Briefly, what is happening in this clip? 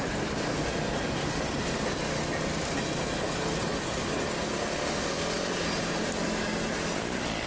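Freight train of covered hopper cars rolling past at close range: a loud, steady rush of steel wheels on rail.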